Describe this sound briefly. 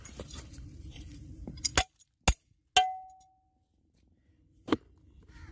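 Sharp metallic clanks of a small steel hand tool striking a steel hand auger ('barma') as caked soil is knocked off its bit: several separate knocks.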